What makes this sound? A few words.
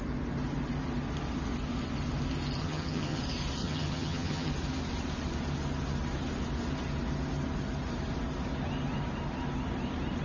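engine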